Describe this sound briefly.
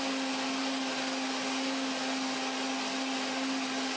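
High-powered countertop blender running at high speed, blending a thick smoothie of banana, spinach, cashews, dates and water: a loud, steady motor whine with a whirring rush.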